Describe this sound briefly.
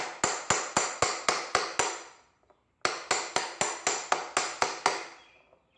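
Metal hammer tapping a steel socket used as a driver, pressing a motorcycle wheel bearing into the hub.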